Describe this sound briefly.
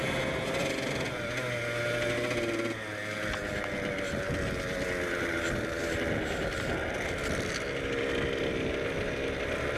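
Yamaha YZ85 two-stroke dirt bike engine under way, its pitch rising and falling with the throttle and gear changes.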